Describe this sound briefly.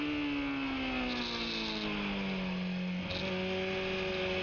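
Kawasaki Z1000's inline-four engine at high speed on track, its pitch sliding down and climbing again, broken by several quick gear changes. Heavy wind rush runs over it.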